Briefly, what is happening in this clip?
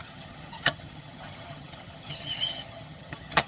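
Ducks quacking.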